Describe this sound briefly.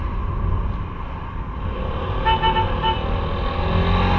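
Riding a motorcycle in road traffic: steady engine and road noise.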